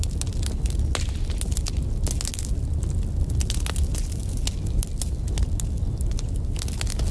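Grooming brush raking through a cat's thick long fur, a crackling rasp with many small sharp clicks, over a steady low hum.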